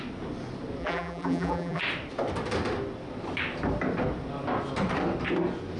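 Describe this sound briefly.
Repeated sharp clacks of pool balls and cue strikes, about a dozen at uneven intervals.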